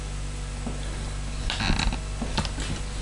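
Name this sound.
clicks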